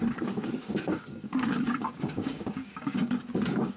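Sweet potatoes being handled: picked up off a steel tray and put into terracotta clay pots, with irregular small knocks, scrapes and rustling against the metal and the clay.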